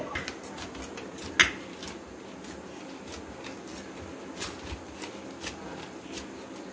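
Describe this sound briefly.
Hands kneading wheat-flour dough in a wide metal plate (paraat).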